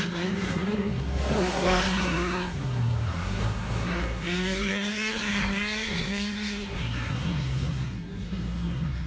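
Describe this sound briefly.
Off-road racing buggy engines revving hard as they race on a dirt track, the pitch climbing and dropping again and again through the gear changes.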